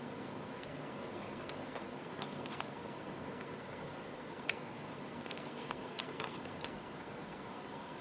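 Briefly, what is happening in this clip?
Small pointed craft scissors snipping the tiny leftover tabs off a die-cut decoupage card piece.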